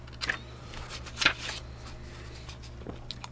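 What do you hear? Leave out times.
Paper handling as glossy booklet pages are turned: soft rustling with a few sharp crinkles.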